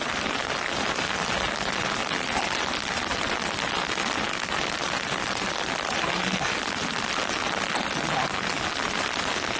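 Fast-flowing floodwater rushing steadily down a narrow canal and through a set funnel net.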